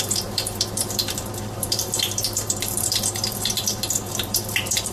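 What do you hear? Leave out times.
Continual irregular popping and crackling from hot mineral oil, at about 120 °C, with pieces of laser-sintered nylon in it: moisture boiling out of the nylon, which the experimenter is pretty sure of.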